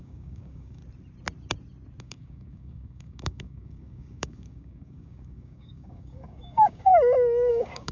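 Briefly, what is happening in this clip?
Campfire of kindling and split wood crackling, with sharp scattered pops.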